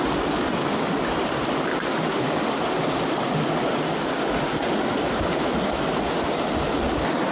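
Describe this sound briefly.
A shallow, rocky river rushing steadily over stones.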